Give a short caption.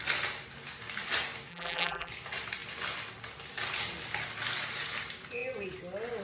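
A wooden spatula and a plastic ladle scraping and knocking in a nonstick wok as pancit canton noodles are stirred into simmering broth.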